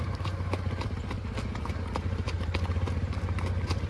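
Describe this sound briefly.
Hooves of two horses ridden at the ambling revaal gait on a dirt track, a quick, dense clip-clop of many hoof strikes. A steady low drone runs underneath.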